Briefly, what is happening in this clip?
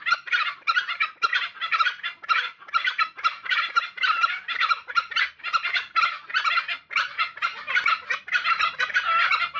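Green junglefowl calling in the breeding season.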